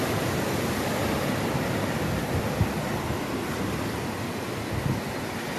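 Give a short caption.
Ocean surf breaking and washing up a sandy beach: a steady rushing of waves and foam.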